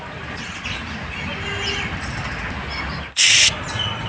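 Outdoor background with faint bird chirps, broken about three and a half seconds in by a short, loud burst of hiss-like noise lasting a third of a second.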